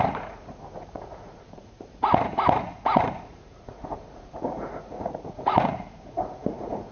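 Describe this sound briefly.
Specna Arms SA-B03 electric airsoft rifle, set up to shoot at 450 fps, firing single shots.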